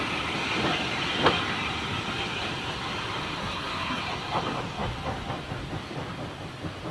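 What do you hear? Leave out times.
Steam-hauled passenger train rolling away, its wheels clicking over the rail joints a few times, over a steady hiss that fades as it goes.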